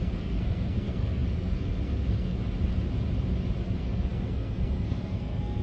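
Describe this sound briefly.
Cabin noise of an Embraer E190 jet at taxi power: its GE CF34-10E turbofans at idle give a steady low rumble with a faint hum.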